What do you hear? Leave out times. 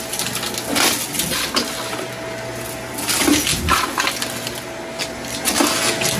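Shark upright vacuum cleaner running steadily on carpet.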